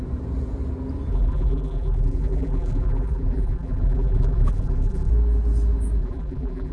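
Low, steady rumble of a car moving slowly in heavy traffic, heard from inside the cabin: engine and road noise, swelling a little about halfway through.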